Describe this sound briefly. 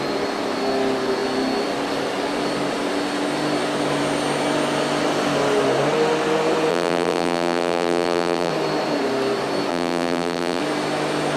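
Vorwerk VK135 upright vacuum cleaner with a belt-driven power brush head running at full power over sandy carpet: a loud steady motor whine, its lower hum shifting in pitch a few times as the nozzle is pushed back and forth.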